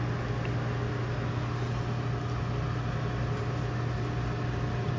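Steady low machine hum in a workshop, unchanging throughout, with no distinct knocks or clicks.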